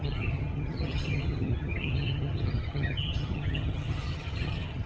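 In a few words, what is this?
birds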